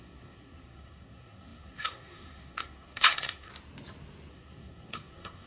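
Sharp metal clicks and clinks of a socket and torque wrench on the cylinder head bolts of a Ford 172 diesel engine, with one louder clatter of metal clicks about three seconds in.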